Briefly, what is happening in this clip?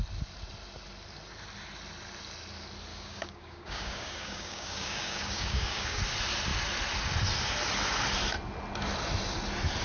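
Water spraying from a garden hose's pistol-grip nozzle onto the soil and leaves of potted plants.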